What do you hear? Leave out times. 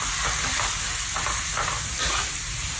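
Minced garlic and spring onion sizzling in hot oil in a frying pan.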